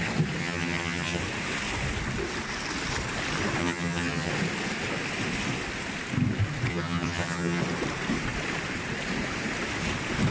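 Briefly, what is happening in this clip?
Sea waves washing against shoreline rocks, with wind buffeting the microphone: a loud continuous rush broken by irregular low rumbling gusts.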